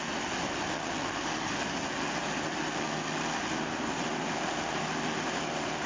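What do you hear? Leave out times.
Corn harvester running with its engine and machinery at work, giving a loud, steady, unbroken mechanical noise.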